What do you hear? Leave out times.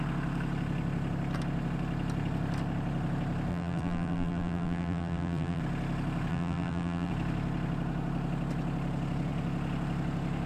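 John Deere 2025R compact tractor's three-cylinder diesel idling steadily. Now and then a sharp click sounds over it.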